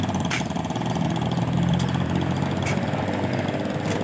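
An engine idling steadily, with two sharp clacks of steel shovels striking sand and metal, about half a second in and about three seconds in.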